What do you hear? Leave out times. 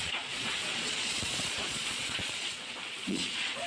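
Firefighting hose nozzle spraying a jet of water onto burning debris: a loud, steady hiss of spray and steam.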